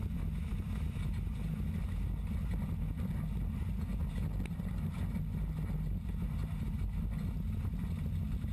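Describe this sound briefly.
Four-cylinder dirt-track race car engine running hard under racing load, heard from inside the cabin. It is loud and steady, a continuous low drone that does not let up through the lap.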